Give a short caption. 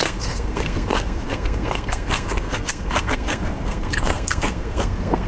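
Close-miked eating: chewing and biting into a glazed, grilled skewered food, heard as a rapid irregular run of wet mouth clicks and smacks, with a steady low hum underneath.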